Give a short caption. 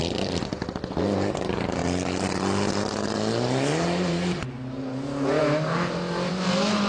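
Rally car engines revving hard and dropping back through gear changes as several cars pass in turn on a dirt stage. The engine note climbs and falls again and again.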